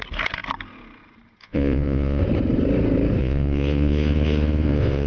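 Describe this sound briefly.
Off-road motorcycle engine revving hard over a rough trail.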